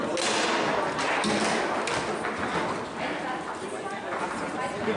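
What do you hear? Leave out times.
Table football rally: sharp clacks and knocks of the ball struck by the rod figures and hitting the table walls.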